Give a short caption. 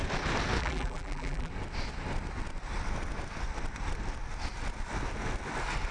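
Steady wind rush on the microphone of a camera mounted on a road bike riding at speed on asphalt, swelling louder now and then, with the hum of the bike's tyres on the road.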